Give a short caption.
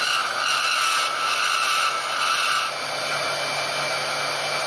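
Bauer bandsaw cutting an aluminum plate.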